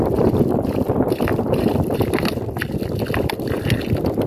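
Water pouring from an upturned plastic bottle and splashing into a spreading puddle on the sand, with irregular small splashes throughout.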